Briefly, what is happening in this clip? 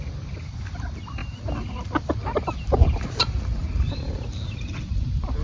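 Chickens clucking softly as they peck at napa cabbage leaves.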